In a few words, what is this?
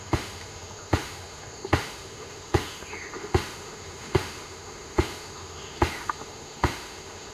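digging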